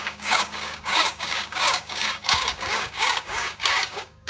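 Handsaw cutting through a white uPVC profile in quick, regular back-and-forth strokes, about three a second, stopping shortly before a single sharp click near the end.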